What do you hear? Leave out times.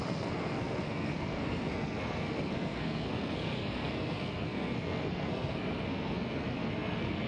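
Floodwater rushing through and below the gates of a dam spillway: a loud, steady roar.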